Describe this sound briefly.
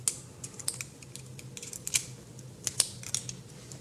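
ECG lead clips being unclipped one by one from the adhesive electrode tabs on the chest: a series of small, irregular clicks.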